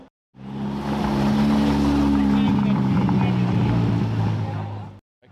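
A car engine running at a steady speed for about four and a half seconds, with faint voices, set between two short cuts to dead silence.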